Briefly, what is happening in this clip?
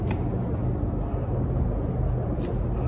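Hands handling plastic packaging or a plastic watch case: a few faint, scattered clicks and rustles over a steady low background hum.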